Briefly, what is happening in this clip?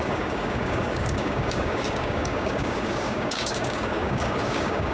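Small clicks and crinkles of hands handling a micro quadcopter frame, its shrink wrap and small tools, over a steady hiss.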